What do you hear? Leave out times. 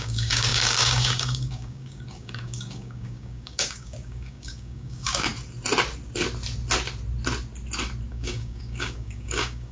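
A person chewing crisp potato chips.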